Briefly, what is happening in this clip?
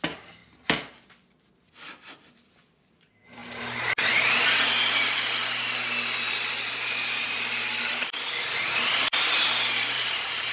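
Table saw cutting walnut blocks.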